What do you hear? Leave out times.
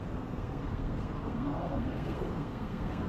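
Motorcycle riding through city traffic: a steady engine and road rumble, heavy with wind noise on the bike-mounted microphone.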